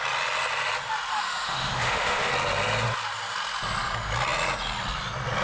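Eight-wheeled off-road trial truck's engine running hard under load as it crawls through deep mud, its note swelling and easing, with a faint high whine that rises and falls.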